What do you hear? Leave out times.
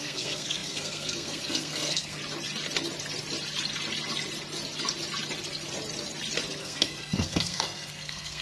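Kitchen tap running cold water over boiled noodles in a plastic colander in a stainless steel sink, a steady splashing hiss as a hand tosses the noodles. A few short knocks come through.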